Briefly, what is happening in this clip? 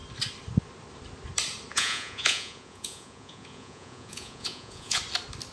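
Hands squishing and squeezing fluffy slime, making sharp wet clicks and pops that come in clusters.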